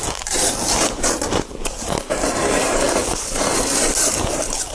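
Frosty, snow-crusted ice crunching and scraping against a clear plastic box, with a few sharp crackling snaps about one and a half, two, and three and a half seconds in.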